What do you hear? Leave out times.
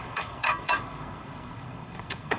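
Steel shovel digging into stony garden soil.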